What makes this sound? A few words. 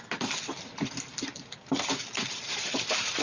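plastic wrap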